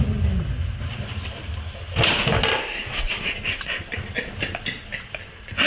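A domestic cat's drawn-out yowl, falling steadily in pitch and fading out after about a second, as the cat faces a cat-shaped walking foil balloon. A sudden loud burst of noise follows, then scattered light crackles, another short burst near the end, and an abrupt cut-off.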